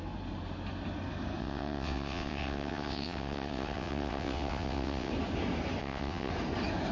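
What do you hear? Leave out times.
A coupled Hägglunds M29 and ASEA M28 tram running on street track.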